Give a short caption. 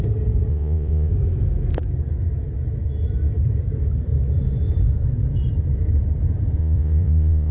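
Steady low rumble of road and engine noise inside a moving car's cabin.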